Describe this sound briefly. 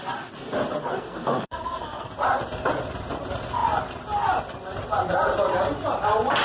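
Indistinct men's voices in a small room, with a few sharp knocks of pool balls.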